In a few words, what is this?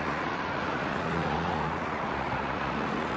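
siren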